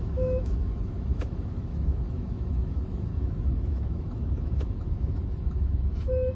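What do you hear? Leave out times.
Steady low in-cabin rumble of a Hyundai Verna 1.6 CRDi diesel sedan on the move, engine and road noise together.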